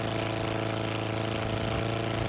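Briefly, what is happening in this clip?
Westbury Seal 15cc four-cylinder, four-stroke model aero engine with spark ignition, running steadily with its propeller turning.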